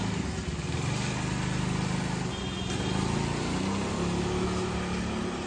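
Motor scooter's small engine running at low speed, its pitch shifting a little as it rides along.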